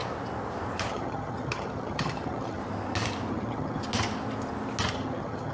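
Short, sharp clicks at uneven intervals, about one a second, over a steady low background hum.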